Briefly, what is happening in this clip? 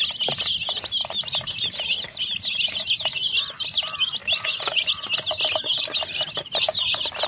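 A flock of baby chicks peeping continuously: a dense chorus of rapid, high-pitched cheeps.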